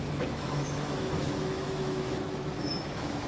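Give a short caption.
Diesel-hauled express passenger train running through the station, its wheels clattering over the rail joints with some wheel squeal. A steady low hum joins in during the later part.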